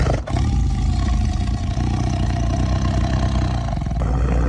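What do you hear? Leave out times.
Tigers roaring and growling in a string of separate recordings joined by abrupt cuts, the calls loud and heavy in the bass, some with a long held tone.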